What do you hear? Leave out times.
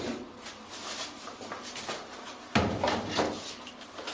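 Cardboard box and plastic bubble-wrap packaging being handled: three sudden knocks, with rustling and crinkling between them.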